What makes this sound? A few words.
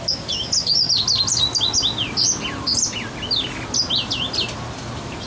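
finch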